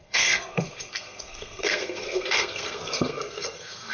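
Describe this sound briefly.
Manual toothbrush scrubbing teeth, an uneven back-and-forth brushing sound.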